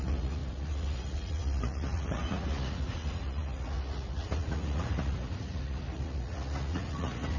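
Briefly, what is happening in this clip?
Double-stack intermodal freight train rolling past: a steady rumble and rattle of well-car wheels on the rails, with no break.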